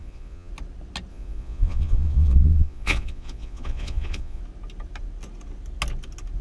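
Scattered small metal clicks and scrapes of a thin screwdriver or pick working a retaining snap ring off the steering shaft of a 1989 Dodge Ramcharger, above its locking plate held compressed by a locking-plate tool. A low rumble comes a little past a second in, followed by a sharp click.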